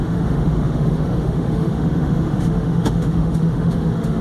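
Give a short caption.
Car driving on a wet road, heard from inside the cabin: a steady low engine hum and tyre noise, with a few faint ticks.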